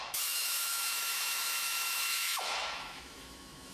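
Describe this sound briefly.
Compressed-air tool running in three spells.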